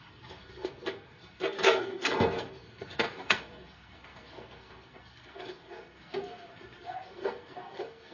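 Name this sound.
grill basket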